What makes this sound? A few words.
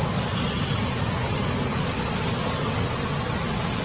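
ambient rumble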